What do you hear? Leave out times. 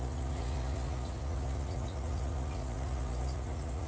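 Steady low hum of running aquarium equipment, with an even hiss above it and a few faint ticks.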